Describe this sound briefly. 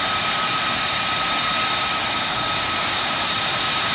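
Fighter jet's turbofan engine running at idle.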